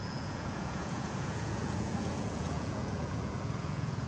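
Steady low rumble of a motor vehicle engine running, with traffic-like background noise.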